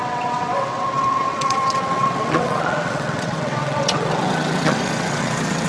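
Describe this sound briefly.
A distant call carries through on long, held notes that waver slowly in pitch, like a siren. Close by, a plastic bread bag crinkles and crackles in short bursts as burger buns are handled.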